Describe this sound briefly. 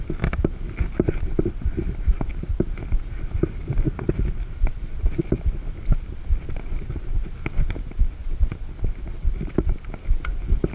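Mountain bike rolling along an asphalt road, heard from a handlebar-mounted camera: a steady low rumble of road and wind on the microphone with frequent irregular clicks and rattles from the bike and its handlebar mount.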